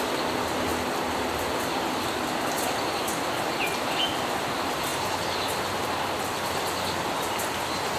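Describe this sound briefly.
Steady, even outdoor background noise, with small birds chirping faintly now and then.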